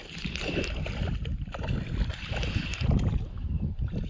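A small hooked fish splashing and thrashing at the water's surface as it is reeled in to the bank, over a steady low rumble.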